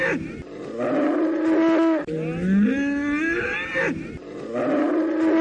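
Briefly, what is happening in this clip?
Bull bellowing over and over.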